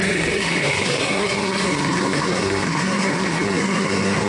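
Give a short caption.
Walk-behind gas push mower's small engine running steadily at full throttle as it cuts through thick, weedy grass, its pitch dipping slightly now and then.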